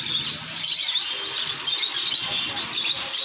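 A flock of small caged birds in a pet shop chirping and twittering all together: a dense, continuous high chatter of many overlapping short calls.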